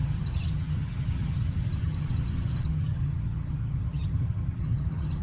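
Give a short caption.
Outdoor ambience: a steady low rumble, with a small bird chirping over it in runs of short, thin, high notes again and again.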